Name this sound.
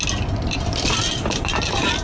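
spray cans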